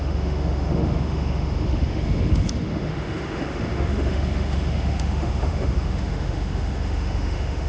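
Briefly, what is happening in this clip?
The Ford Mustang EcoBoost's 2.3-litre turbocharged four-cylinder idling with a steady low rumble, with a few sharp clicks along the way.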